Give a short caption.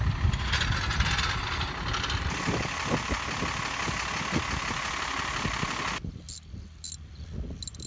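A motor running steadily while a flat disc-harrow tire is inflated through an air hose. It gets louder and rougher.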